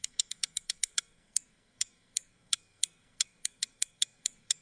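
Chevy truck starter relay clicking over and over as its coil lead is tapped on and off a car battery terminal. The clicks are sharp and come in quick, uneven runs. Each click is the contacts pulling closed or springing open, a sign that the relay is good.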